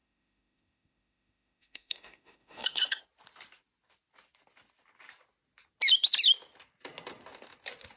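Lovebirds giving short, high chirps: a brief one about one and a half seconds in, a louder cluster about two and a half seconds in and the loudest calls about five and a half seconds in. Near the end comes a scratchy rustling and crunching as a bird chews at shredded cardboard.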